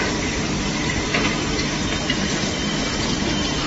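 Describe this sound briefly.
Aerosol spray paint can hissing while it paints the side of a freight wagon, with a few faint clicks, over a steady low hum.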